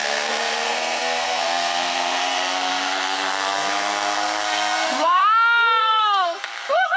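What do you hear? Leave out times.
A monowheel's engine running.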